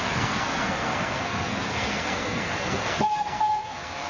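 Steam locomotive styled as Thomas the Tank Engine hissing steam steadily; the hiss drops away about three seconds in as its steam whistle gives two short toots.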